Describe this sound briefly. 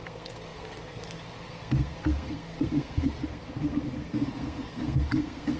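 Desk-clamp mount of a microphone boom arm being fitted and tightened onto a desk: irregular low knocks and thumps in two bouts.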